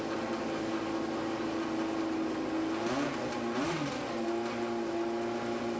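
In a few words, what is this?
race car engine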